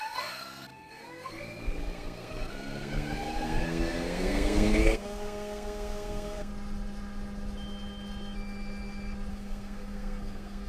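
Pair of coaxial brushless electric motors on an aero-cart spinning up their 30-inch propellers: a loud whine and drone rising steadily in pitch for about five seconds. It then changes abruptly to a steady drone at one constant pitch.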